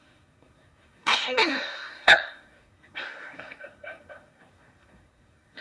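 A baby sneezing: one loud sneeze about a second in, followed by a run of shorter, quieter bursts.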